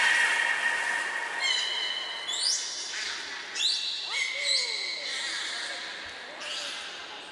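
Beluga whales calling in air. A string of long, steady whistles with rising starts overlap one another, the loudest coming in just after the start, and a short falling tone sounds about four seconds in.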